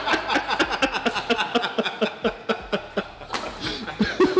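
Several men laughing hard in quick bursts, getting louder near the end.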